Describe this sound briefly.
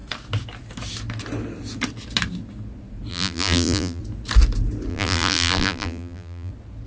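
A sheet of origami paper being folded and creased by hand. It crinkles and rustles.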